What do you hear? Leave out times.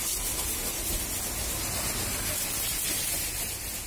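Pressure-washer water jet spraying a car, a steady hiss of spray.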